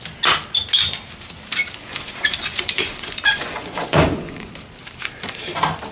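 Wire cutters snipping through the wire leads of a computer power supply board: sharp clicks at uneven intervals, the loudest about four seconds in.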